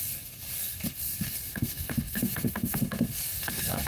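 Cleaver chopping green onions on a round wooden chopping block: after a quieter first second and a half, a fast run of sharp knocks, about six a second, then a few more near the end.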